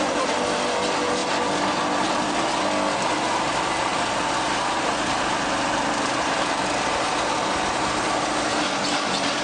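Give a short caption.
Electric-motor-driven hammer mill running steadily while grinding log bark into sawdust: a loud, even machine din with steady hum tones.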